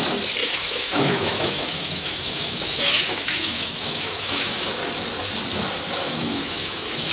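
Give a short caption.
Garden hose spraying water over a soapy car body, with water splashing onto the pavement.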